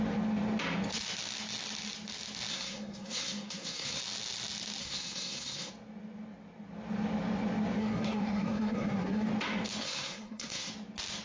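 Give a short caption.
A few short runs of arc welding, crackling with a low hum from the welder.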